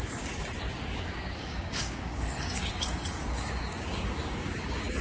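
A few faint, short, high bird calls, about two and three seconds in, over a steady low rumble.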